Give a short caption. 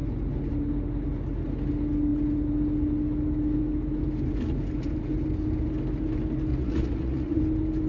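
Truck cab interior while driving on the highway: steady engine and road rumble.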